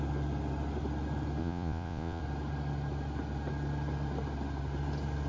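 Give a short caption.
Caterpillar D6R XL bulldozer's diesel engine running under load, its revs rising and falling several times as it works through brush.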